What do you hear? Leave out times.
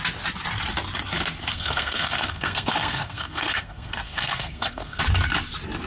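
Cardboard and plastic packaging of a charging socket being opened and handled: irregular rustling and scraping with small clicks and clinks.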